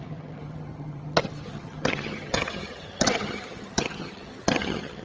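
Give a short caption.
Consumer fireworks from a Bright Star Carnival selection box: a fountain hissing steadily.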